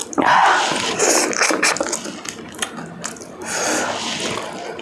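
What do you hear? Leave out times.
Close-up wet eating sounds: a saucy buttered shrimp being peeled by hand, with sticky finger clicks, lip smacks and chewing, and a few longer hissing sounds.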